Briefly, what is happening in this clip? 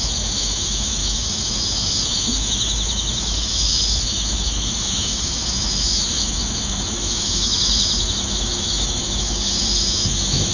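Evening chorus of autumn crickets and other insects: a dense, steady high chirring.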